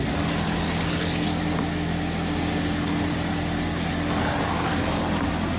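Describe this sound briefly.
Janilink carpet steam cleaner running steadily with its motor hum under the floor wand's suction, as the wand is drawn over carpet.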